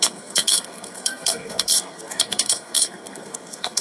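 Metal spoon clinking and scraping against a stainless steel bowl while mixing raw chicken pieces in a marinade: an irregular run of sharp clinks, several a second.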